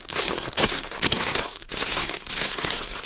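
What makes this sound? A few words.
food wrapping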